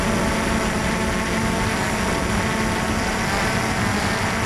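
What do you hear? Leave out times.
DJI Phantom 2 quadcopter's four electric motors and propellers, heard close from the camera mounted on the craft, humming steadily in flight as a stack of tones whose pitch wavers slightly as the throttle shifts.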